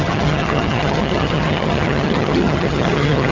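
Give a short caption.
Footsteps of a large pack of runners on an asphalt road, with scattered voices in the background.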